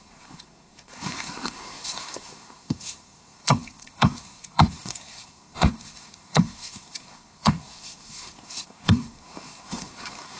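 Fiskars X10 axe chopping a stick held on a wooden stump: seven sharp strikes into the wood, unevenly spaced between about half a second and a second and a half apart. There is softer rustling before the first strike.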